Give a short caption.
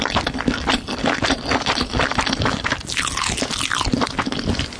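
Close-miked eating: a person biting and chewing food, with a steady run of irregular crunchy and wet mouth sounds.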